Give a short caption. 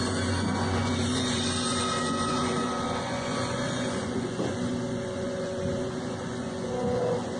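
Steady low electrical hum.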